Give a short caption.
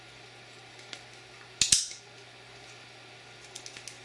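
Sparse light clicks and taps of steel pistol parts being handled and wiped by hand.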